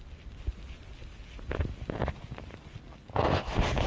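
A few faint clicks of a hobby knife cutting a strip of thin milk-carton plastic on a workbench. Near the end come a louder rustle and a couple of knocks as the plastic model ship is picked up and handled.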